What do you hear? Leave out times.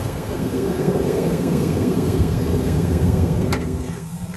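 Char kuey teow being stir-fried in a wok, with a metal spatula scraping and clanking against the pan over the sizzle.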